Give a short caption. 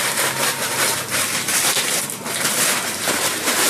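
Plastic garment bag crinkling and rustling as a packaged piece of clothing is pulled out of a cardboard box and unwrapped, with irregular sharper crackles.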